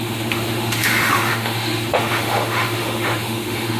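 Wooden spoon stirring a thick cheese sauce in a pan: soft, wet scraping and sloshing, with a couple of light knocks of the spoon against the pan about one and two seconds in. A steady low hum runs underneath.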